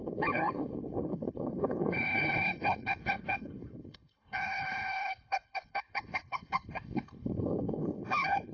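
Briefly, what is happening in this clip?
Wild geese flying over, honking in repeated bursts of calls, with wind rumbling on the microphone between the calls.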